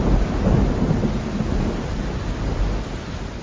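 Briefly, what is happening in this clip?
Thunderstorm.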